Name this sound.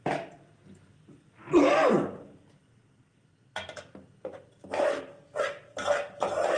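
spoon stirring pot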